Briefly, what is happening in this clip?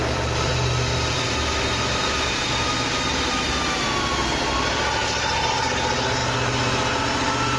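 Tank driving along a woodland track.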